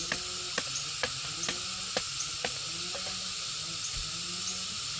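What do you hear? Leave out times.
Machete blade knocking against a tree fern (coolie fern) trunk while it is trimmed.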